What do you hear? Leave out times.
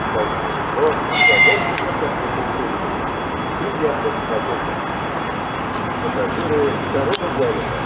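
Lastochka ES2G electric train sounding its horn.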